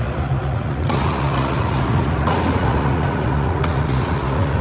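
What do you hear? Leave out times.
Tennis ball struck by racquets and bouncing on the court during a doubles rally.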